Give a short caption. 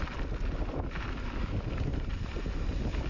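Wind buffeting an action camera's microphone while riding a mountain bike fast down a dirt trail, mixed with the rumble of the knobby tyres on the dirt.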